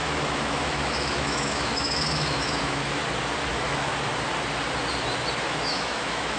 Swallow sounds, In the Viaduct below, The sound of water streams
Zoom H2n MS+ XY